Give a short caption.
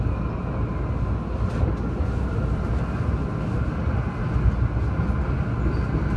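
E231 series electric train running through station pointwork, heard from the driver's cab: a steady low rumble with a thin steady tone.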